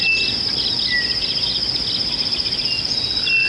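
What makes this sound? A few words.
insects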